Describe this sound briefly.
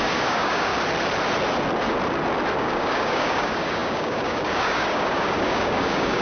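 Loud, steady wind rushing over the microphone of a camera worn by a paraglider pilot in flight.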